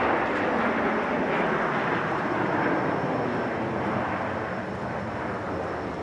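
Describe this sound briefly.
Boeing 737-700's CFM56-7B turbofan engines at takeoff thrust.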